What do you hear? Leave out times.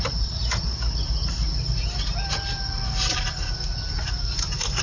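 Thin bamboo strips clicking and knocking now and then as they are woven into a bamboo lattice wall panel, over steady outdoor background noise with a constant high-pitched drone and a few faint bird calls.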